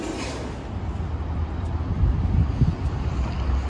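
Outdoor city street noise: a steady low rumble with irregular low thumps, growing louder about half a second in.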